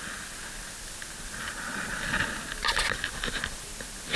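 Knocks and scrapes of a handheld action camera being handled: two sharp knocks about three seconds in, a few lighter clicks after and another knock near the end, over a faint steady hiss.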